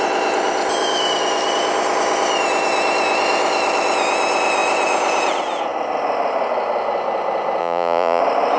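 1/14-scale Stahl/Liebherr 742 hydraulic RC bulldozer running on its electric motors: a steady whine with a fast rattle under it. About five and a half seconds in, the pitch sags, then climbs back up near the end.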